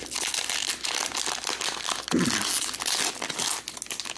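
Plastic wrapper of a Panini Absolute Football fat pack being torn open by hand, crinkling and ripping in a dense run of crackles.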